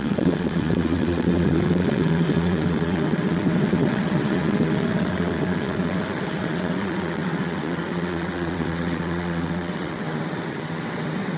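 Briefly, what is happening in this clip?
Ferry's engine running with a steady low drone, heard from on board.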